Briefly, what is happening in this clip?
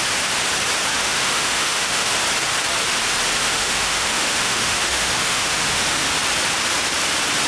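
Heavy rain pouring down, a dense, even, unchanging hiss.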